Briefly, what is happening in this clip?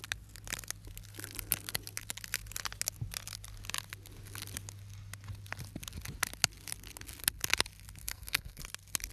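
A small piece of cracked, broken glass being handled and flexed between the fingers, giving dense, irregular sharp crackles and clicks with short pauses.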